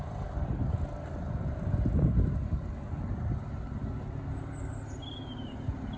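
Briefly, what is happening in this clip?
Small Mariner outboard motor running steadily, driving a loaded dinghy away across the water, with a low rumble throughout.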